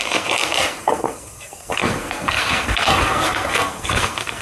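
Crinkling of a small plastic bag of foam darts being handled and opened, then the rustle and scrape of a cardboard box insert being lifted out. Irregular soft crackles, with a brief pause about one and a half seconds in.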